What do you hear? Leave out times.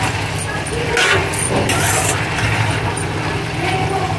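Steel spatula stirring grated bottle gourd in milk in a steel kadhai, the mixture cooking down as its liquid boils off: soft scraping and faint clicks over a low steady hum.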